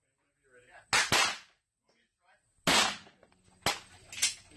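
Gunshots on a shooting range: five sharp shots, two in quick succession about a second in, the loudest near the middle, then two fainter ones, each with a short echoing tail.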